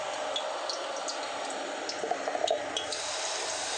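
Blended spice paste of shallots, garlic and shrimp paste sizzling in hot oil in a wok as it is poured in. It is a steady frying hiss with small scattered crackles, and the hiss grows brighter about three seconds in.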